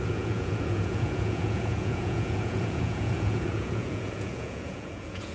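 Toyota Tundra's 5.7-litre 3UR-FE V8 engine idling steadily.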